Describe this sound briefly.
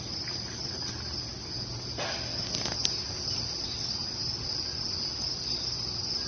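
Steady, high-pitched chorus of insects with scattered sharp clicks and taps.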